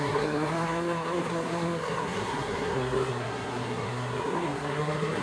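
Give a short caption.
Lamborghini Aventador S's V12 engine.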